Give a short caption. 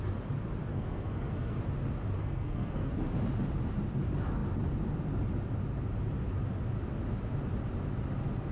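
Inside an R211A subway car.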